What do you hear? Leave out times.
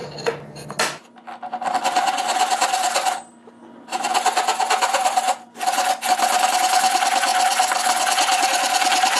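Hand saw cutting white oak in rapid, steady strokes.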